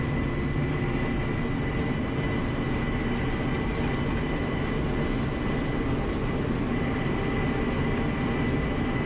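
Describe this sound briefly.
Kenworth T800 dump truck's diesel engine running steadily under way, heard from inside the cab, with a thin steady whine over the drone.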